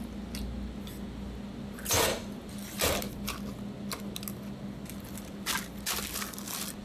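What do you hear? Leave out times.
Stainless steel trays and pans clanking on a steel counter, a dozen sharp metallic knocks.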